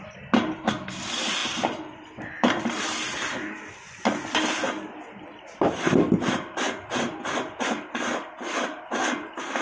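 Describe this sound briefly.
Hand tools scraping and rubbing on rusty bicycle wheel parts in short, irregular strokes, with a few sharp knocks.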